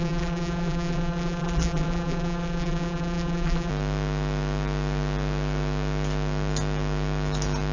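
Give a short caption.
Low, steady electrical mains hum with several evenly spaced hum tones, and a few faint scattered clicks from a computer mouse.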